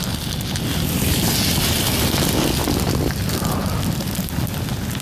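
Small campfire of branches burning, with scattered sharp crackles and pops.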